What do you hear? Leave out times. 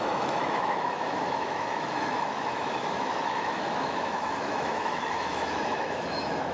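MARTA electric rapid-transit train running on the rails.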